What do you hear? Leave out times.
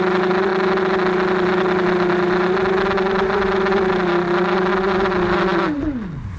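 Racing quadcopter's four small brushless motors (RCX H1806 2400kv with Gemfan 5x3 props) heard up close, running in a steady whine at low throttle.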